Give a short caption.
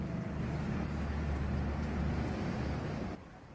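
Steady low rumbling outdoor background noise, loudest in the bass.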